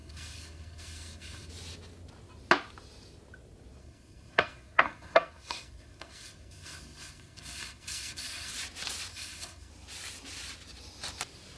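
A cloth rag rubbing and wiping over wooden boat frames in short repeated strokes, with a few sharp knocks around the middle that are the loudest sounds, over a low steady hum.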